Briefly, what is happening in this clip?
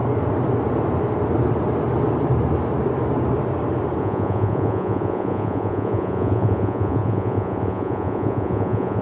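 Steady road and engine noise inside a car driving at highway speed.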